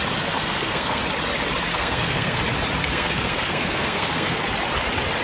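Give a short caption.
Steady flowing water, like a stream, running evenly throughout.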